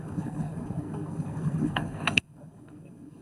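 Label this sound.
clicks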